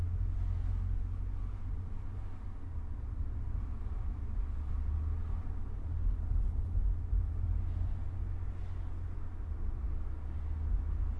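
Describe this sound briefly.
Low rumble of a car's engine and tyres on the road, heard from inside the moving car.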